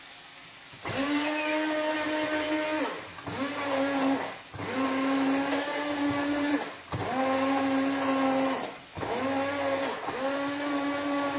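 Electric hand blender starting about a second in and running in about six pulses of one to two seconds each, a steady motor whine with short dips between the pulses, as it purées cooked broccoli and salt cod into a cream.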